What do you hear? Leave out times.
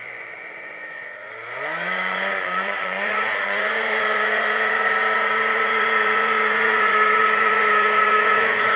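Snowmobile engine heard from the rider's seat.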